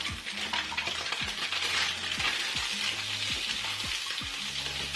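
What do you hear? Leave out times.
Diced chicken, tofu, cherry tomatoes and spring onion sizzling in hot oil in a frying pan, with the light clicks of the food being stirred.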